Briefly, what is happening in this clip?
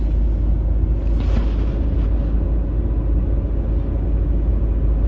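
Steady low rumble of a car travelling, heard inside the cabin.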